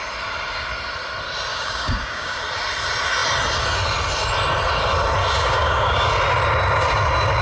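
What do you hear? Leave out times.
Embraer Phenom 300E's twin Pratt & Whitney PW535E turbofans at takeoff: first a jet whine.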